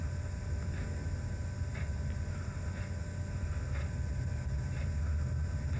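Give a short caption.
Room tone.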